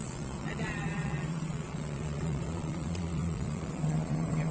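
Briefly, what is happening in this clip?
Road traffic engines (cars, motorcycles and buses) running as they crawl through a bend, making a steady low drone, with faint voices of people nearby.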